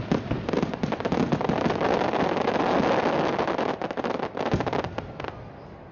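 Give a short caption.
Fireworks display.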